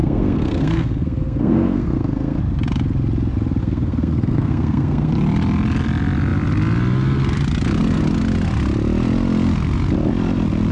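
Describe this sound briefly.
A 2017 Yamaha YZ250FX single-cylinder four-stroke dirt bike engine running on the move, its pitch rising and falling again and again as the throttle is opened and closed over the trail.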